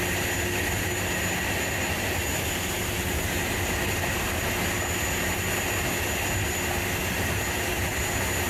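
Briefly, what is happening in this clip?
Steady low rumble of street traffic and vehicle engines at an intersection, with a faint high steady whine over it.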